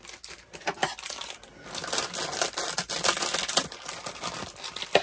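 Plastic zipper pouches and paper cards being handled, crinkling and rustling in short, uneven rustles.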